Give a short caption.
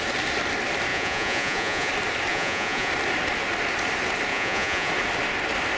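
Concert audience applauding.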